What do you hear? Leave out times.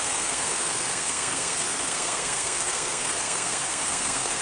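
A small wild mountain stream rushing steadily, an unbroken sound of flowing and splashing water.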